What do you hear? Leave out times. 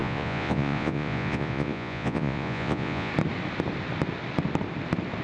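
Fireworks going off.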